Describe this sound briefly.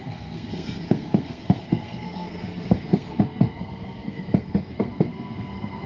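Southern Class 377 Electrostar electric multiple unit accelerating away from a platform. Its traction motor whine climbs steadily in pitch and grows louder as it speeds up. The wheels click over rail joints, faster and more often as it gathers speed.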